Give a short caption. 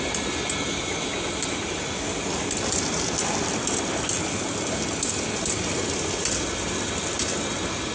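Water spraying from a garden hose's brass adjustable nozzle: a steady hiss of fine spray.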